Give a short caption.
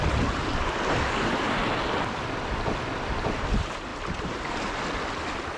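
Shallow river rapids rushing over rocks.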